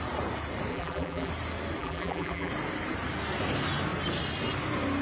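Bajaj Pulsar 220F's single-cylinder engine running while the motorcycle is under way, mixed with wind and road rush. About four and a half seconds in, the engine note becomes steadier and a little louder.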